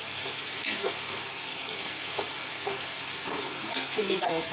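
Parotta pieces frying with a steady sizzle in a kadai while a metal spatula stirs and scrapes them, with sharp clicks of the spatula against the pan about a second in and again near the end.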